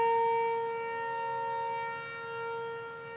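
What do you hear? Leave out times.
American Signal ASC T-128 Tornado rotating outdoor warning siren sounding a steady, single-pitch tone at full speed during a test.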